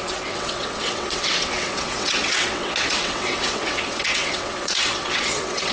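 Plastic wrapper of a tube of minced beef crinkling and crackling in irregular bursts as the meat is squeezed out of it by hand.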